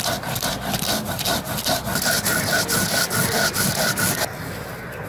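Stone roller rubbed quickly back and forth on a flat grinding stone (shil-nora), crushing whole spice seeds with a gritty, rasping scrape. There are about four or five strokes a second, and they stop about a second before the end.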